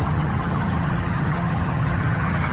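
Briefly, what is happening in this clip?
Steady low hum over a faint hiss, with a faint, evenly repeating high ticking above it.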